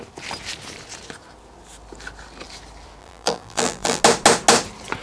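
Small hammer tapping a pin punch to cut a bolt hole in steam jointing paper laid over an engine's cylinder block: one sharp tap, then a quick run of five taps, about four a second.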